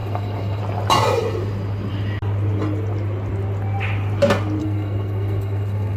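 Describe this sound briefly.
Beef curry boiling in a pot, a steady wet bubbling over a low constant hum.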